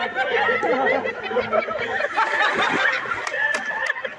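A group of people laughing and chattering together.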